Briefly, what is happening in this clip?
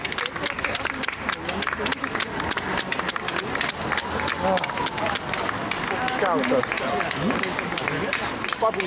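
A dense pack of marathon runners going past close by: a fast, continuous patter of running shoes slapping the road, mixed with spectators' chatter and clapping.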